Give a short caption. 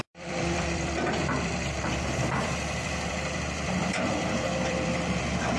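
Hitachi wheeled excavator's diesel engine running steadily while its bucket digs into stony gravel.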